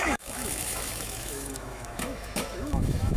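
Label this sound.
crowd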